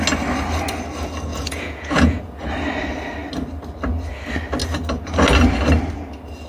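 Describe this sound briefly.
Small drill-press vise being tightened by its screw handle: metal scraping and clicking as the jaws close on a copper terminal plate.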